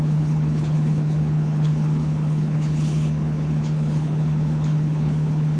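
A steady low hum, with a few faint light ticks from knitting needles working yarn.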